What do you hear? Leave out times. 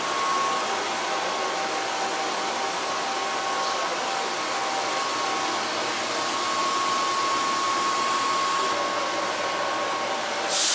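Running industrial machinery.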